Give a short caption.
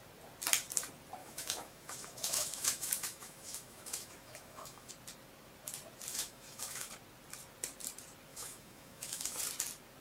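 A young kitten scampering, pouncing and rolling on a carpeted floor, making faint, scattered scratching and rustling noises as its paws and claws catch the carpet and bat at toys.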